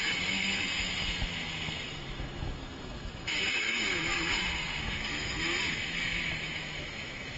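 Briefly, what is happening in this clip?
Quad bike (ATV) engine revving some way off, its pitch rising and falling as the rider works the throttle, under a steady hiss.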